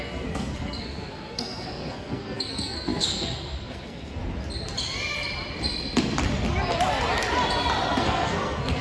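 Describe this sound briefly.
Basketball bouncing on a gym floor during play, with voices of players and spectators echoing around the hall.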